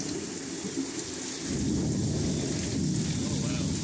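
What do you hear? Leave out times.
Thunder rumbling over steady heavy rain.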